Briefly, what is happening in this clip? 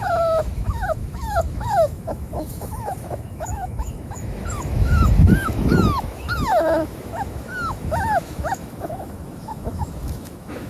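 A litter of six-week-old XL pitbull puppies whining and whimpering, with many short high cries overlapping throughout.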